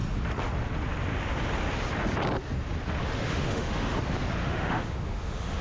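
Heavy wind buffeting a rider-mounted camera microphone at speed on a downhill mountain-bike run. There are short louder surges about half a second in, about two and a half seconds in, and near the end.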